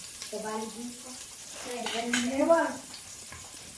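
Garlic and onion sizzling in hot oil in an aluminium pressure-cooker pot, stirred with a spatula that scrapes the pot a few times around two seconds in. A man's voice rises and falls over it twice, starting about half a second in and again around two seconds in.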